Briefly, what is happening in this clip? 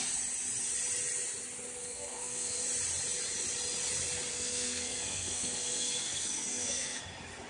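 Airlay carding machine running: a steady mechanical hum under a loud high hiss.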